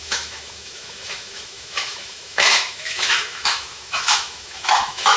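A string of short plastic clicks and knocks as the small orange case of a folding pocket stove is handled and opened, the loudest about halfway through.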